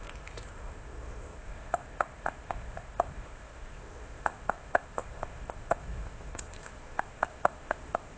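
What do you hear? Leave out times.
Close-miked ASMR mouth sounds.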